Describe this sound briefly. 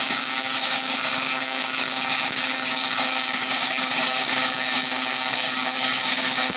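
Tesla coil arcing, its sparks making a loud, steady buzz whose pitch drifts and sags slowly.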